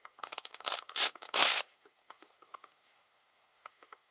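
Hook-and-loop (Velcro) fastener ripping apart as a patch's hook backing is peeled off a jacket's loop panel: a quick series of rips lasting about a second and a half, loudest at the end.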